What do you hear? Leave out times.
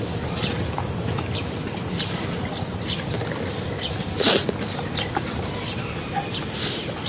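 Steady, high-pitched chirring chorus of insects such as crickets, pulsing without a break, with a few sharp clicks and a couple of faint short animal calls.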